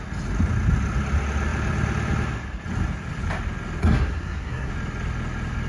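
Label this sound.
car engine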